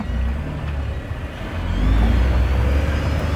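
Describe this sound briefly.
Vehicle driving on a gravel dirt road.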